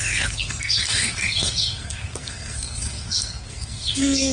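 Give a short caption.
Small birds chirping in the background.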